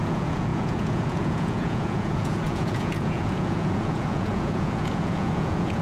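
Steady airliner cabin noise of a Boeing 777-300ER in flight: the even rush of airflow and engines heard from inside the cabin. A few faint clicks sound about halfway through.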